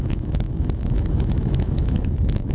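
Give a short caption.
Motorcycle engine running steadily at cruising speed, with wind rushing over the helmet-mounted microphone.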